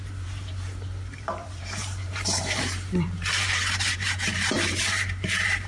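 Hands in plastic gloves kneading soft bread dough in a stainless steel bowl: dough rubbing and scraping against the metal, busier in the second half, with a few sharp knocks against the bowl.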